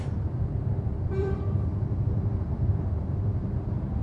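Steady low background rumble, with one short, faint toot about one and a half seconds in.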